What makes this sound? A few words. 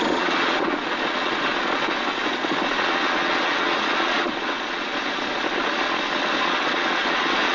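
film projector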